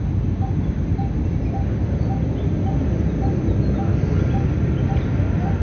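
Outdoor background: a low steady rumble with a faint short call repeating evenly about twice a second, from a distant animal.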